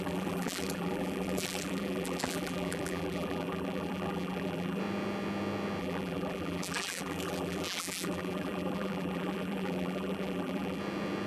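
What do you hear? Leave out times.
A steady low electrical hum.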